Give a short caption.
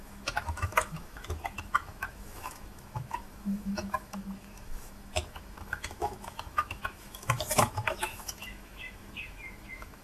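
Typing on a computer keyboard: irregular keystrokes in short runs with pauses between them.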